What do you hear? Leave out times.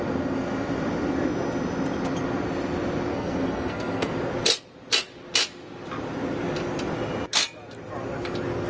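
Factory-floor din of a car assembly plant: a steady mix of machinery hum and background voices.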